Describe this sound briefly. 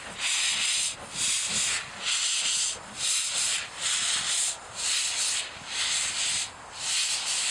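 Small industrial saddle-tank steam locomotive moving off.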